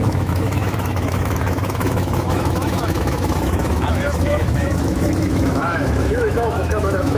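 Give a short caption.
Drag race car's engine idling loudly and steadily through open exhaust headers, just after being started.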